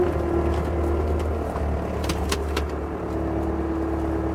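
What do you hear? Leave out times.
A loader's engine running steadily.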